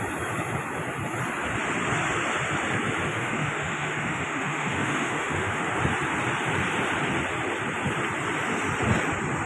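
Seawater surging and washing over low rocks at a rocky shoreline, a steady rush of surf.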